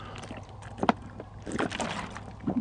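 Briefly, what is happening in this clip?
A man drinking from a plastic water bottle.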